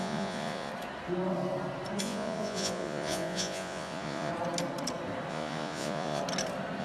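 A hand-lever button-badge press and its metal badge shells being handled: a series of short, sharp metallic clicks and clinks as the parts are set into the die and the press is worked, over steady crowd chatter.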